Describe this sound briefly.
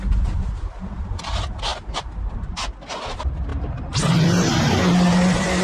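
A rake scrapes in short irregular strokes through cut grass clippings.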